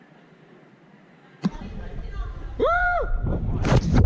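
Rush of air on the camera microphone during a jump from about 8 m, starting abruptly about one and a half seconds in, with a short rising-and-falling yell partway down and a loud splash as the jumper hits the water at the end.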